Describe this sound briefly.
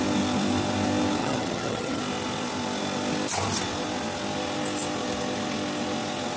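Hydraulic press's electric motor and pump running with a steady hum, with a few metal knocks and clanks from the dies.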